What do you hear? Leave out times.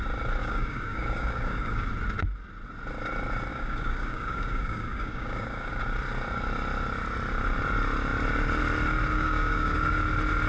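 Yamaha Grizzly 700 ATV's single-cylinder engine running as it rides along a trail.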